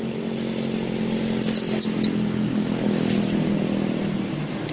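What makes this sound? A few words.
engine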